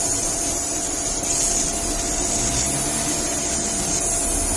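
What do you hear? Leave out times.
Laser marking machine running as it engraves a stainless steel plate: a steady hiss with a high whine and a thin steady hum.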